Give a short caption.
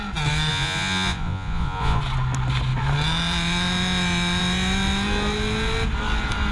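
Car engine and exhaust heard from beneath the car, revving up and down again and again as the car accelerates and lifts through an autocross course, over road and wind noise.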